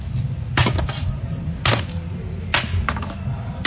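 A machete chopping a green bamboo pole laid across a wooden log: five sharp strikes, about one a second, the middle one the loudest.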